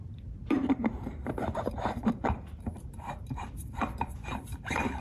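A spin-on oil filter being screwed by hand onto the oil filter adapter of a Ford Cleveland engine block: irregular clicks, knocks and scraping that start about a second in.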